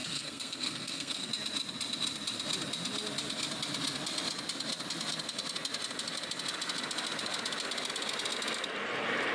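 Live-steam model locomotive working a passenger trolley, its exhaust beating in quick, even chuffs as it runs. About eight and a half seconds in, the chuffs stop abruptly and a steady rushing noise takes over.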